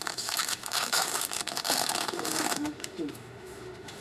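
Foil wrapper of a trading-card pack crinkling as it is torn open and pulled off the cards, a dense crackle that dies down about three seconds in.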